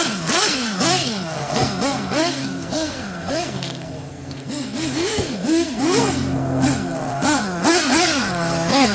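Nitro RC buggy engine, an RB Fire-11 in a D8 being run in, revving up and down over and over as the car is driven. It fades toward the middle as the car gets farther off, then grows louder again near the end.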